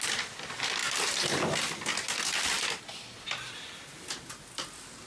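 Crinkling and clicking of a plastic wet-wipe packet as a wipe is pulled out, busy for about three and a half seconds, then only a few faint ticks.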